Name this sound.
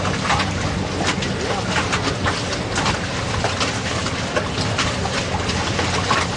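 boat engine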